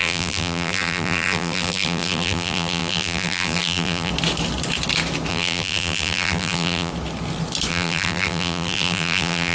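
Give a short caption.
Thin protective backing strips being peeled off an adhesive sand-art sheet: an irregular run of crackling, tearing rasps and sharp clicks as the film pulls away from the sticky surface and the loose strips crinkle.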